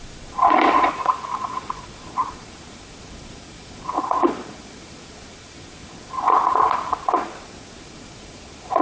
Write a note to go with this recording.
In the all-animals-eating collection, this recording is about a slug eating a spinach leave. I was wishing to do this on the same time of the snail recording, but this brat didn’t want to eat anything !! So, I put it in a pot during 24 hours, in a dry place, and I famished it. After this time of latency, strategy was to put it on a wet young spinach leave, as I know slug adore this kind of vegetables. I put two contact microphones below the leave, fixed on toothpicks. Slug immediately eat this banquet, making big holes in spinach. The sound of a slug eating is clearly more flabby than a snail, but it remains quite interesting.